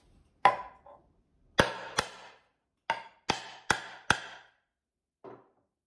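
A steel-headed hammer strikes a small metal fitting in the centre hole of a plywood board, with eight sharp knocks, each ringing briefly. The first two knocks are the loudest and the last is faint.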